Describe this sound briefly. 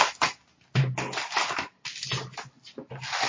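Upper Deck hockey card box and packs being torn open by hand: a string of irregular crinkling and tearing bursts of cardboard and foil pack wrappers.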